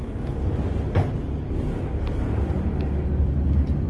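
Tugboat's diesel engines running hard as it pulls a barge off the berth, a steady low drone. One sharp knock about a second in.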